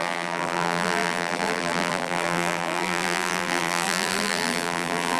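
Several radio-controlled off-road buggies racing on a dirt track, their motors running loudly and steadily, rising and falling slightly in pitch.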